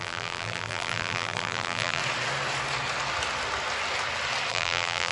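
Model train running past on the layout: a steady hum from the Heljan Class 25 model locomotive's motor, which fades about three seconds in, over a constant rushing rattle of the model coaches' wheels on the track.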